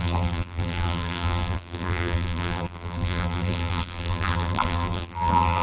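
A bird's short, high chirp repeating evenly about once a second over a faint steady background, with a brief lower call about five seconds in.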